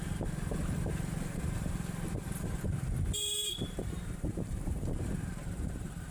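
Hero commuter motorcycle engine running at low speed, with scattered clicks and knocks. A single short horn toot sounds about three seconds in.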